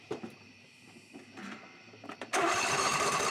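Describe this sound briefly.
Husqvarna riding lawn tractor's engine starting: a few knocks and clicks.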